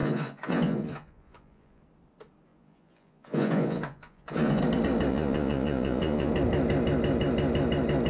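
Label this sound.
chainsaw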